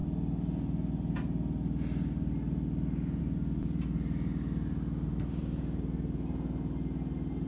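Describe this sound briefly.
Steady low hum of a Keisei Line electric train heard from the driver's cab, even throughout.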